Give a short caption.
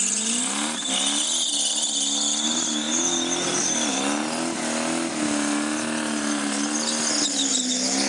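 Turbocharged Holden VN Commodore doing a burnout: the engine is held at high revs, its pitch wavering up and down continuously as the throttle is worked, over the hiss and squeal of the spinning rear tyres.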